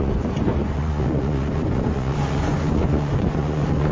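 1969 Mercedes-Benz 280SL's fuel-injected 2.8-litre inline-six running under way, heard from inside the open convertible with wind on the microphone. The engine note drops about a second in and steps back up a little after two seconds.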